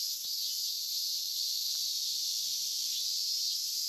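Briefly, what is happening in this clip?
Cicadas singing: a steady, high-pitched buzzing drone that does not break.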